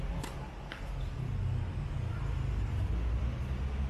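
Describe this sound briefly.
Sharp knock of a tennis ball struck by a racket on a serve, with a few more single ball knocks later.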